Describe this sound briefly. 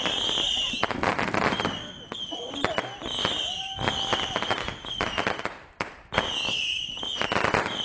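Aerial fireworks going off in quick succession: a long run of sharp bangs and crackling bursts, one after another, with only brief gaps.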